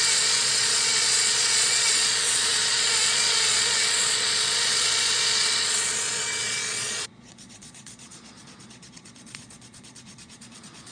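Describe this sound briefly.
Podiatry nail drill with a rotary burr grinding down a thick fungal toenail, debriding and thinning it: a steady motor whine with a few wavering tones over a loud grinding hiss.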